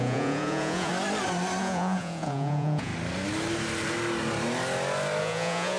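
Historic rally car engines under hard acceleration. One car's revs climb and break off about two seconds in. After an abrupt cut, a second car's engine revs rise steadily as it powers round a hairpin.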